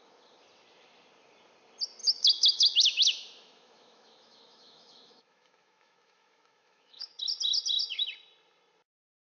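Northern waterthrush singing: two loud songs of rapid, repeated sharp notes that end in quick down-slurred notes, about one and a half seconds in and again about six and a half seconds in.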